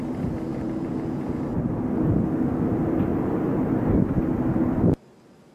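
Steady outdoor rumble with a faint low hum, cutting off suddenly about five seconds in.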